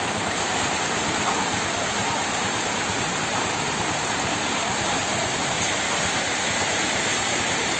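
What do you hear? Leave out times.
Heavy hail and rain falling on a wet street: a dense, steady hiss.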